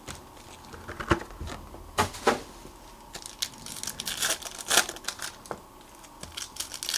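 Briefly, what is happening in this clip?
Packaging on a box of Panini trading cards being torn open and crinkled by hand: a faint, irregular run of short scratchy rips and crinkles, on and off.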